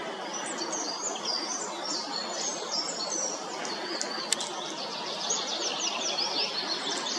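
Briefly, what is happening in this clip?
Several forest songbirds singing, overlapping short repeated phrases and trills, over a steady faint background hiss.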